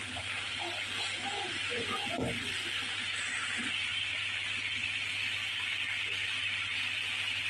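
Pieces of rohu fish sizzling as they fry in hot oil in a pan, a steady hiss, with one sharp knock about two seconds in. The sizzle cuts off suddenly just before the end.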